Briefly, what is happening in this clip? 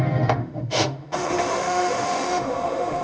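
Cricut Maker 3 cutting machine starting a knife-blade cut on heavy chipboard: its motors start up and run steadily as the tool carriage travels across.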